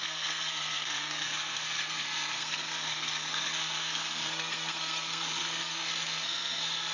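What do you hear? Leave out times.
Electric countertop blender grinding tomatoes and green chillies with a little water into a gravy paste, its motor running steadily.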